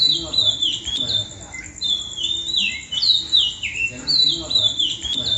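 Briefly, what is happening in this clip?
Birds chirping in repeated quick descending phrases, with a steady high pulsing trill behind them.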